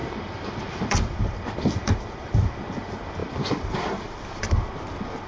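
Kittens scampering and pouncing in play, making scattered thumps and knocks, about six in all, over a steady hiss.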